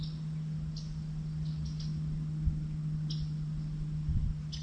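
A steady low hum, with a few short high chirps scattered through and two soft knocks about halfway and near the end.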